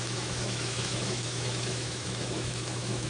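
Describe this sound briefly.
Diced vegetables and mushrooms sizzling as they stir-fry in a hot pan, a steady hiss over a constant low hum.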